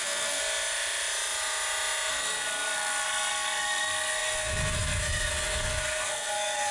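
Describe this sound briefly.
Abrasive cut-off wheel on a 1700 RPM Baldor buffer motor grinding the profile of a steel knife blank: a steady whine with a grinding hiss.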